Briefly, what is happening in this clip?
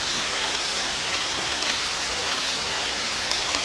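Steady rain falling on forest leaves: an even hiss made of many small drop hits, with no let-up.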